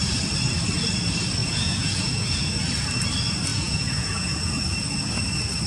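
Steady high-pitched drone of insects over a low outdoor rumble, with a few short clicks near the end.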